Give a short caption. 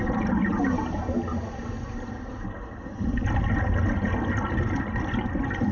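Scuba regulator breathing underwater: two long exhalations of bubbles rushing and gurgling.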